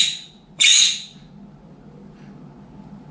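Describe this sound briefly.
Green-cheeked conure screaming.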